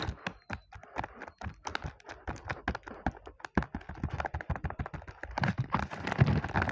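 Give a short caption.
Paper and clear plastic wrapping crinkling and tearing as a homemade paper blind bag is unwrapped by hand.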